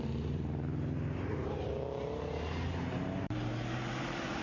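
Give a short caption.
Modified cars accelerating away one after another. First a Subaru Impreza's flat-four engine and exhaust rev hard as it passes, with the engine note rising.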